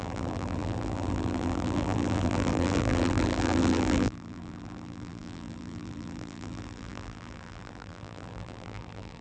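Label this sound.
van engine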